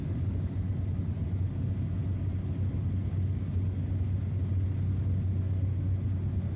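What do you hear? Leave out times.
Cabin noise of a small high-wing propeller plane climbing out after takeoff: the engine and propeller make a loud, steady drone with a deep hum and a thin high whine above it.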